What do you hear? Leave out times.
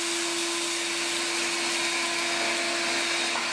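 Samsung PowerBot VR9000 robot vacuum starting up: a few faint beeps.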